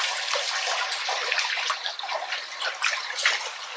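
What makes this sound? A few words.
swimming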